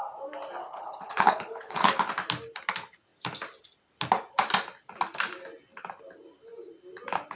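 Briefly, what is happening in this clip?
Irregular plastic clicks and clatter as a clear plastic compartment case holding die-cast toy cars is handled and its lid opened.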